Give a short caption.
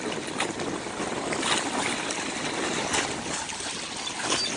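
Small lake waves lapping and washing against shoreline boulders, with a few sharper slaps of water against the rocks.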